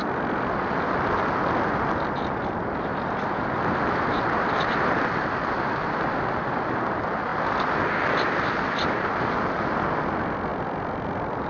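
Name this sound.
wind noise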